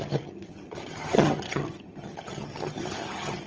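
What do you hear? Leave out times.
A cardboard box being cut open with scissors along its taped seam and handled.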